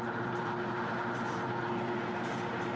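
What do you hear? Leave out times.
Belt-driven screw oil expeller running under load, pressing oil: a loud, steady machine hum with several constant tones that does not change.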